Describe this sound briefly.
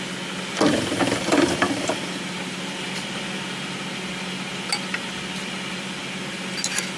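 Metal clinks and clatter of a spanner on a bolt and washer as a bamboo disc is loosened on a lathe faceplate and turned to a new position.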